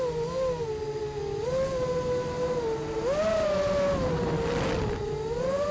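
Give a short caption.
FPV quadcopter's motors and propellers whining, heard from the drone itself.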